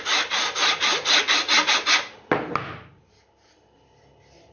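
80-grit sanding belt on a 3D-printed sanding bow rasping back and forth over a plastic screwdriver handle in quick, even strokes, about five a second. The belt is too coarse for the job. The strokes stop a little after two seconds, followed by a couple of sharp knocks.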